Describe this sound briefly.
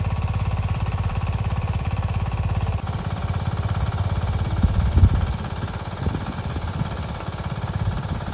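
A small engine running steadily with a fast low thumping.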